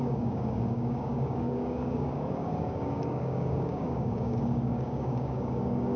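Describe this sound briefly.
Engine and drivetrain of a 2010 30-foot Gillig BRT transit bus running at road speed, heard from inside the cabin over steady road noise.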